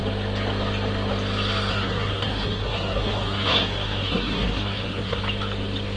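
Aquarium pump running with a steady hum and a low hiss of moving water.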